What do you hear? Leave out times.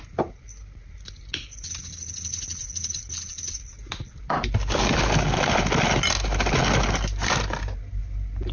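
Garnishing a plate of pad thai: light taps as spring onions drop onto the plate, a shaker bottle rattling over it.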